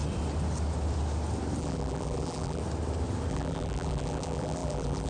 Ken Euers Nature Area, Green Bay, WI, USA - Rattling reeds and melting snow
Brown County, Wisconsin, United States of America